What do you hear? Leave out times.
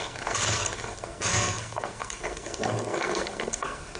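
Crisp fried chips handled and dropped into a plastic jar.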